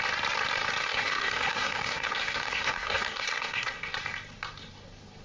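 Audience applauding, the clapping thinning out and dying away about three and a half to four and a half seconds in.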